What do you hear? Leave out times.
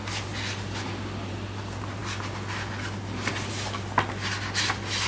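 A Blu-ray case sliding out of its clear plastic slipcase in gloved hands: plastic rustling and scraping in short strokes, with a few sharp clicks, over a steady low hum.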